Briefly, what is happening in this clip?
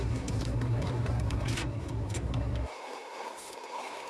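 Plastic housing parts and wiring of a Honeywell HW-690 window fan being handled during reassembly: rubbing, scraping and light rattling, with scattered clicks.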